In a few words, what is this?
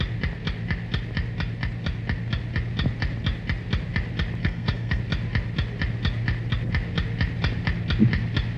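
ticking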